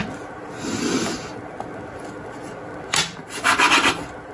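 Rubbing and scraping of pop-up bait paste being rolled into balls. There is a sharp click about three seconds in, followed by a short run of quick rubbing strokes.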